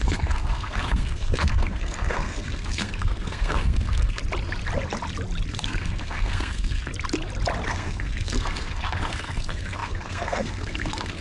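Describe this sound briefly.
Kayak paddling: the paddle blade dipping and water dripping and trickling off it in many small, irregular splashes.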